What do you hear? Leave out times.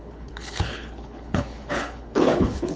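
Trading-card hobby box being opened and its card packs handled: scattered light knocks and taps of cardboard and packs on the table.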